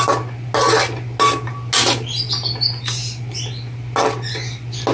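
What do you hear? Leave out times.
A metal utensil knocking and scraping against the cooking pot in irregular clinks as the simmering pork and bottle gourd are stirred, over a steady low hum.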